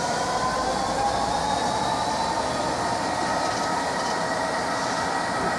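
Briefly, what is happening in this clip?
A long freight train of bogie coal hopper wagons rolling steadily past, a continuous rumble and clatter of wheels on rail. Several thin high tones ring over it and slowly drift in pitch.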